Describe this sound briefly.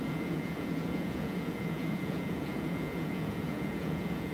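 CNC vertical lathe turning a steel ring: steady machine noise of the insert cutting, with a rapid clatter of steel chips.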